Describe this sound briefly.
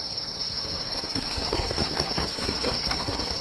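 Steady high chirring of crickets in a night-time ambience.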